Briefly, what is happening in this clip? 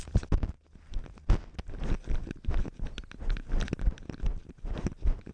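Close-up rustling and crunching of dry leaves, twigs and grass as a cat pushes through brush on its paws, picked up by a camera worn on the cat, with scrapes of stems and fur against the camera. It comes in crackling spells with short quieter gaps.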